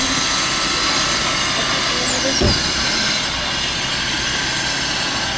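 Alstom Citadis tram running slowly past on a test run, a steady hum of rolling and traction equipment with faint steady high whines. About two seconds in, a whistle-like tone falls in pitch, and a single low thump comes midway.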